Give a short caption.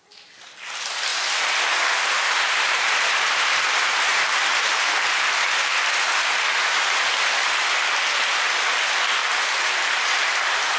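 Audience applauding.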